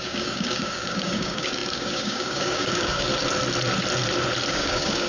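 Kitchen tap running into the sink as a cutting board is rinsed under it; the water gets louder about two and a half seconds in.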